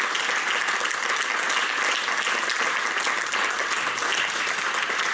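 Opera house audience applauding, dense clapping held at a steady level.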